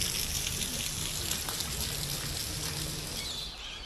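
Water trickling and splashing into a koi pond, a steady running-water sound that drops away near the end.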